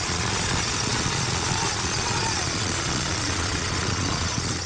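Farm tractor's diesel engine running steadily, its open engine bay giving a loud, even clatter.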